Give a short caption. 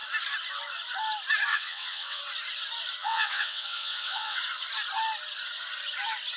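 A flock of greater white-fronted geese calling, with many short honking calls overlapping.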